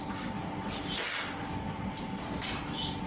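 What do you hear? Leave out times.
A shovel scrapes up dark foundry moulding sand and tips it into a steel casting flask, in a few short scraping rushes.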